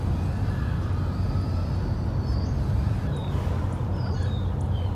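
Small birds chirping, mostly in the second half, over a steady low rumble.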